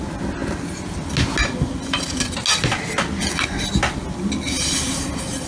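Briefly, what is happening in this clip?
Wooden ruler and pencil handled on a tabletop: a scattering of light clacks and taps.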